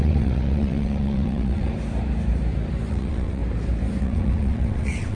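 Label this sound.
food truck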